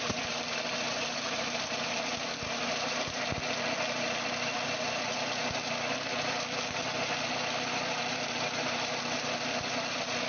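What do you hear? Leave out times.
Mini tractor engine running steadily, powering a sugarcane de-trashing machine at work.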